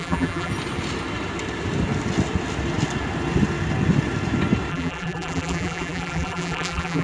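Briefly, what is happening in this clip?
Spantech SRB 52 spiral ring bending machine running, its rollers drawing a steel rod through and bending it into a spiral piling ring.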